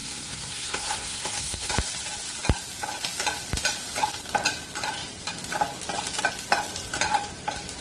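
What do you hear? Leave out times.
Chopped garlic sizzling in a little hot oil in a nonstick pan, with a steel spatula scraping and clicking against the pan.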